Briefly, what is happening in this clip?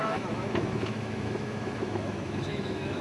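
A military vehicle's engine running with road noise as it drives.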